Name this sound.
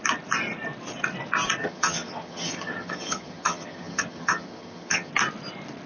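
remote control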